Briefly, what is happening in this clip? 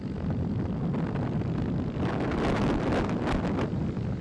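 Heavy wind buffeting on the microphone of a moving scooter.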